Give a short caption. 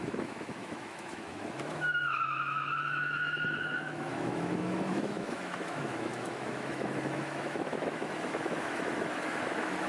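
Car accelerating hard, heard from inside the cabin.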